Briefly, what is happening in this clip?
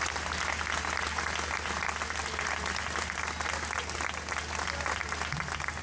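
Audience applauding, a dense, irregular patter of many hands clapping, with a low steady hum underneath.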